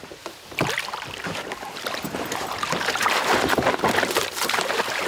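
Water splashing and sloshing as a large pike thrashes at the surface and is scooped into a landing net. It starts about half a second in and grows louder.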